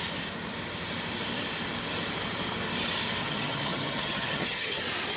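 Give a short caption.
Norfolk Southern diesel freight locomotives approach and pass close by, engines running.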